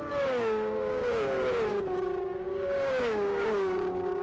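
Racing motorcycle engine at high revs, accelerating hard through the gears: the note climbs and then drops sharply at each upshift, three times.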